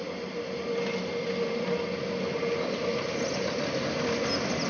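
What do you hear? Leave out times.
An electric metre-gauge tram with a trailer car runs past on street track, its wheels rumbling on the rails.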